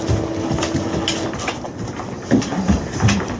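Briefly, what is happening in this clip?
Bernese mountain dog panting.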